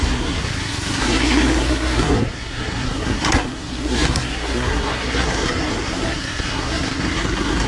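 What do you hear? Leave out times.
Kawasaki KLX 230's single-cylinder four-stroke engine running under changing throttle while the dirt bike rides a rough dirt trail.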